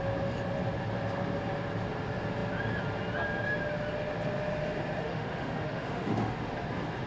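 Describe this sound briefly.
Running noise of a JR West 221 series electric train heard from inside the passenger car: a steady rumble of wheels on rail throughout.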